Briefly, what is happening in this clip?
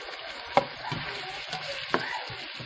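Chicken wings sizzling in olive oil with onion and garlic in a nonstick frying pan, stirred with a spatula.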